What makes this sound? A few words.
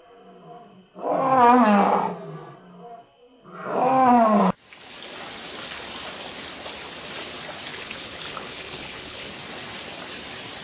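animal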